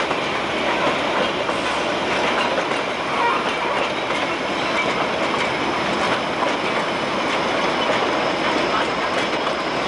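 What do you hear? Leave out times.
Narrow-gauge toy-train coaches rolling past close by, their wheels clattering over the rail joints.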